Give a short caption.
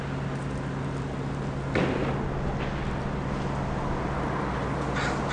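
American crow cawing.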